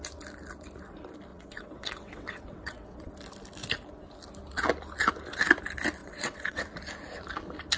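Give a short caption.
Biting and chewing of sauce-covered Popeyes fried chicken, with crunching of the breaded skin as many sharp crackles.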